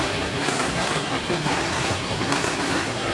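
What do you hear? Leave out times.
Freight train cars rolling past at close range.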